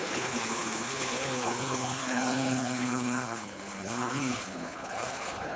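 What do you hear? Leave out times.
Motocross bike engine revving hard, its pitch mostly held high.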